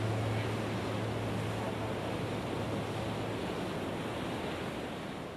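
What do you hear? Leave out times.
Ocean surf breaking on a beach, a steady rushing wash of waves.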